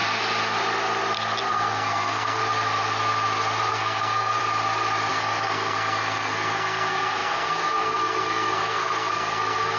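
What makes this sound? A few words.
motorcycle engine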